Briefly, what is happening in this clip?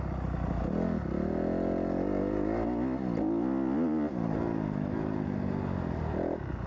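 Four-stroke single-cylinder Honda CRF250R motocross bike being ridden hard round a dirt track, its engine revving up and dropping back again and again through the throttle and gear changes.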